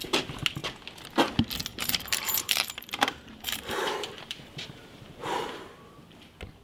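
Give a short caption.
A bunch of keys jangling and rattling, as at a door being let into, with many scattered clicks and knocks of handling and movement.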